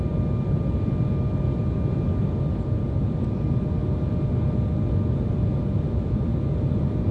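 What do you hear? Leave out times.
Jet airliner cabin noise heard from a window seat during descent on landing approach: the steady roar of the engines and airflow, with a faint steady whine above it.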